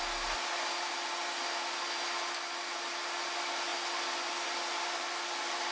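Suhner UAL 23RF router motor spinning a round-over bit in a router table, a steady high whine over the rush of a dust extractor, while a wooden strip is fed past the bit to test the chip extraction.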